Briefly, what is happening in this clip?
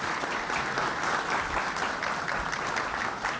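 Audience applauding steadily, a dense clatter of many hands, greeting a speaker who has just been introduced.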